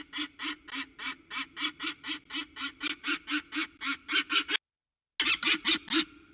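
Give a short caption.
Juvenile peregrine falcon honking.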